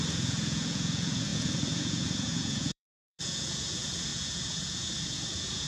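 Steady outdoor background noise: a low, even rumble under a constant high hiss. Both cut out for about half a second at an edit about two and a half seconds in, and the rumble is weaker afterwards.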